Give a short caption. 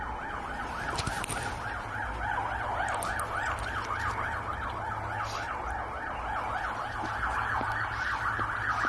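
Emergency vehicle siren in a fast warbling yelp, running steadily throughout.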